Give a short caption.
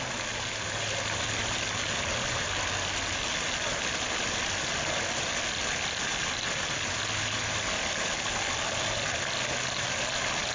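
Water fountain on a dam.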